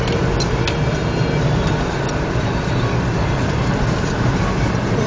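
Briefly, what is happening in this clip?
A 4x4 driving over a snow-covered track, heard from inside the cabin: a steady low rumble of engine and tyres.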